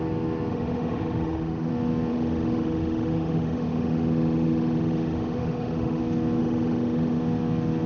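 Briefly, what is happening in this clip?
Inside the cabin of a Super Air Jet Airbus A320-family jet airliner climbing out after takeoff: a steady engine drone with several unchanging hum tones over the rush of air.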